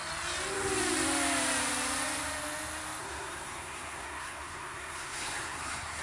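Radio-controlled model plane's motor whining as it flies past low: loudest about a second in, its pitch drops as it goes by, then it fades as the plane climbs away.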